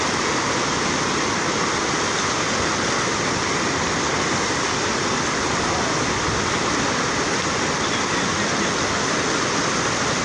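Flooded river rushing past its bank, a steady, even hiss of moving water. The sound cuts off suddenly near the end.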